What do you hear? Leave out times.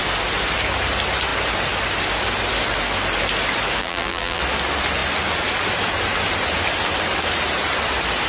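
Steady rain falling, spliced from separate recordings.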